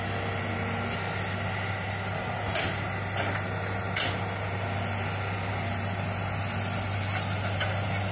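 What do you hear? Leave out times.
Crawler excavator's diesel engine running steadily as the machine works the ground.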